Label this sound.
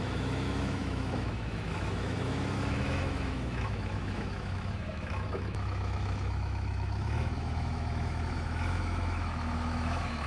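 diesel engine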